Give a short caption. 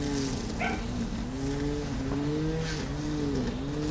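A motor drones without a break.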